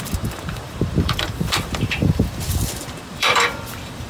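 Hydraulic hose couplers being handled and pushed into a tractor's rear remote couplers: a few light clicks and rattles, then one louder metallic clunk about three and a half seconds in.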